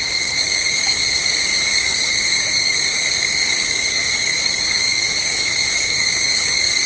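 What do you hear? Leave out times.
Night insects, crickets or similar, chirring in a continuous high-pitched trill that never pauses.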